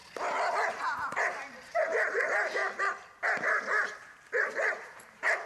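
German Shepherd barking and yelping in a string of rapid, excited bursts while held back on the leash during protection bite work.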